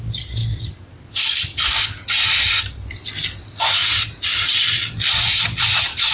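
Aerosol spray can with a red straw nozzle hissing in a series of short spurts, starting about a second in, as it is sprayed into a sewing machine's bobbin hook.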